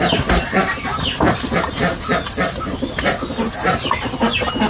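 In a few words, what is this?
chickens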